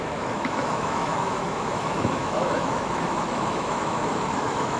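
Steady hubbub of a crowded exhibition hall: many people talking at once, with no single voice standing out.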